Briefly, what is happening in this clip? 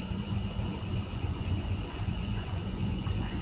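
Crickets chirping in a steady, unbroken high trill.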